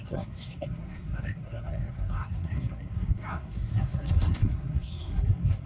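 Low, steady rumble of a car on the move, engine and road noise heard from inside the car, with faint voices in the background.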